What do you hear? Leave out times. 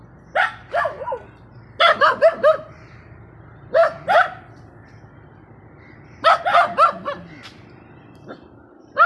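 Dog barking in short runs of several sharp barks.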